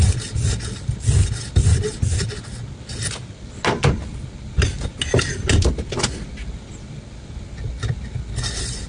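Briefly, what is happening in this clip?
Sharpening stone on the guide rod of a Sytools Beast knife sharpening system rubbing back and forth along a chef's knife blade in quick repeated strokes.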